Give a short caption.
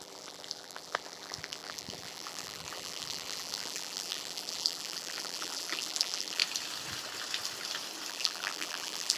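Steady rain falling, a constant hiss with many individual drops ticking sharply at random.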